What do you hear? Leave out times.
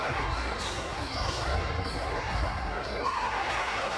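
Live basketball game sound in a school gymnasium: a steady din of indistinct crowd voices and shouting, with a basketball bouncing on the court.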